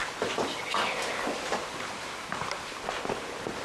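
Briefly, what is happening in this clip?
Irregular footsteps and scuffs on rock and grit: scattered crunches and clicks.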